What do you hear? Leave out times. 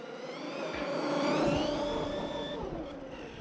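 1/8-scale RC monster truck with a Surpass Hobby 4076 2200 kV brushless motor on a 4S battery making a full-speed pass. The motor's whine.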